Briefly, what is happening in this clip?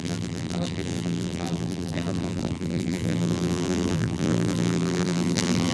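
Off-road dirt bike engines revving up and down over and over as riders tackle the enduro-cross obstacles, the pitch climbing and falling with each burst of throttle.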